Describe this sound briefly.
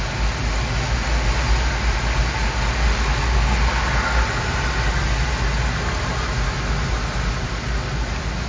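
Empty autorack freight cars rolling past: a steady noise of steel wheels on rail, heaviest in the low end.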